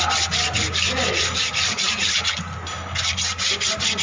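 Fast, even rhythmic scraping, about five or six strokes a second, with a steady low hum underneath, in an engine workshop.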